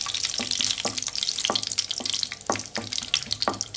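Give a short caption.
Whole spices (cinnamon, cloves, cardamom) sizzling in hot oil in a nonstick pan.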